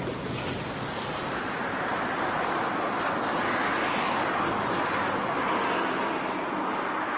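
Gusty wind: an even rushing noise that swells a little about halfway through.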